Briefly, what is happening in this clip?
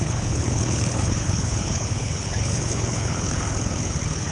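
Scooter engine running steadily under way, with a constant low hum and wind and road noise over it.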